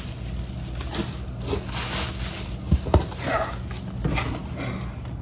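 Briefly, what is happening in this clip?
Bubble wrap rustling and crackling as it is pulled out of a cardboard box, with scattered clicks.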